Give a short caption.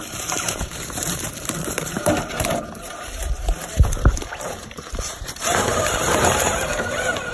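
Electric RC rock crawler working over rock: a few sharp knocks of tyres and chassis against stone.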